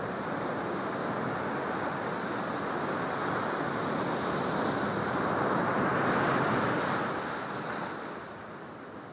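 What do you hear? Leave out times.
Pacific Ocean surf breaking and washing up a sandy beach around rocks as a steady rushing noise.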